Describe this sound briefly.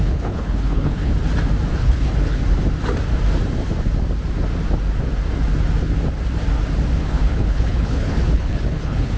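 Ferry's diesel engines running steadily with a low drone, with wind buffeting the microphone.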